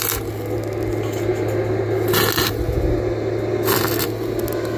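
A steady low hum with three brief, sharp clattering or scraping noises, as of objects being handled.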